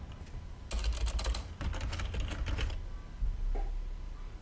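Typing on a computer keyboard: a quick run of keystrokes about half a second in, then scattered taps that stop about two and a half seconds in.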